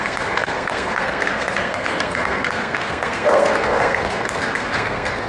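Audience applause: many hands clapping irregularly, with a short call from the crowd about three and a half seconds in.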